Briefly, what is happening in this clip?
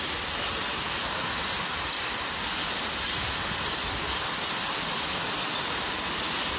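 A train running on the station tracks: a steady, even rumble with no break.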